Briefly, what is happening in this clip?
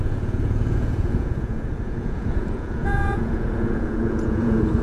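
Royal Enfield Hunter 350 single-cylinder motorcycle engine running under way, with steady road noise.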